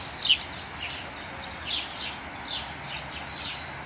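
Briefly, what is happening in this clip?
Small birds chirping: many quick short calls overlap throughout.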